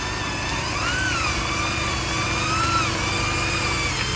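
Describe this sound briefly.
Electric motors and gearboxes of a radio-controlled model bulldozer pushing a model dump truck through mud, whining steadily, with the pitch rising and falling in smooth swells as the throttle changes.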